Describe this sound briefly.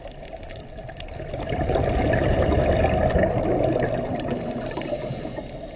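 Scuba diver breathing through a regulator underwater.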